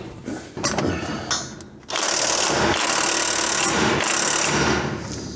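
Socket ratchet clicking on long extensions as it tightens the nut that holds a front coil spring in place: a few single clicks, then three quick, loud bursts of clicking starting about two seconds in.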